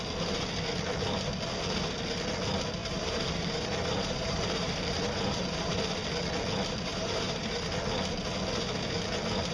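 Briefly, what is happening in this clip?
Steady mechanical running of a solar and pedal powered boat's drive while under way, even throughout.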